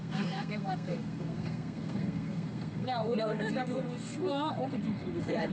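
A vehicle's engine and road noise droning steadily, heard from inside the cabin, with people talking over it from about two and a half seconds in.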